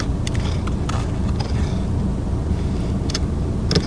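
Light clicks and crinkles of a paperboard nugget box being handled by small hands, over a steady low rumble, with a sharper click about four seconds in.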